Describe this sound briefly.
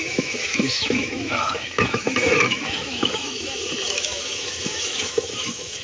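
A flat wooden spoon stirring a curry in a clay pot, knocking irregularly against the pot's sides, over a steady sizzle of the hot oil and curry.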